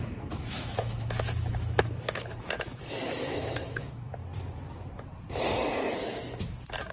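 Footsteps and small scuffs and clicks as a person walks across a tarp-covered garage floor, with two breathy puffs of breathing. A low hum fades out about two seconds in.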